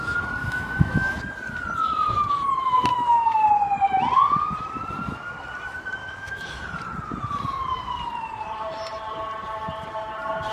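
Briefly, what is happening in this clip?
Emergency vehicle siren wailing.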